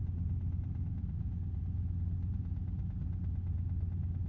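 Robinson R22 helicopter in flight, heard from inside the cockpit: the engine and rotor make a steady low drone.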